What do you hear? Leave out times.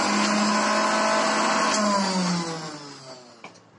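Electric mixer grinder running at speed, churning desi ghee with ice cubes in its steel jar.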